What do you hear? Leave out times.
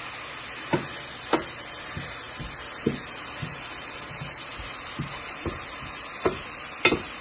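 Chopped leek sizzling in hot oil in a stainless steel frying pan.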